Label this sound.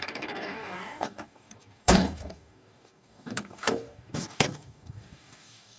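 car door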